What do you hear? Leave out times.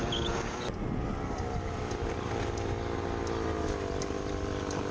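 Motorcycle engine heard from the rider's helmet, its pitch rising and falling repeatedly as it revs and changes gear, over a steady low rumble. The sound changes abruptly a few times.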